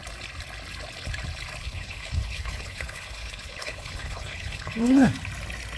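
Steady trickle of water in a garden pond, with low rumbles underneath. A short voiced sound near the end is the loudest moment.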